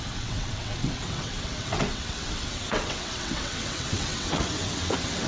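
Steady rushing hiss of air in the jet bridge and aircraft doorway, with scattered footsteps of passengers walking aboard; the sharpest step or knock comes about two and a half seconds in.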